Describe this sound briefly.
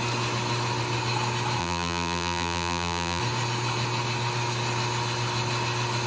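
Steady mechanical hum with an even hiss, holding several fixed tones at one level.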